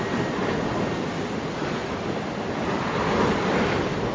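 Sea surf washing in, with wind blowing across the microphone; the surf swells louder about three seconds in.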